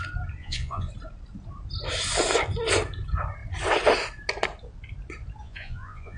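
A person eating omelette-wrapped fried rice: soft chewing and small mouth clicks, with two loud, noisy breaths about one and a half and three and a half seconds in.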